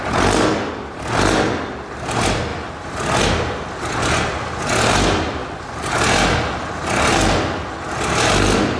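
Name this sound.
diesel engine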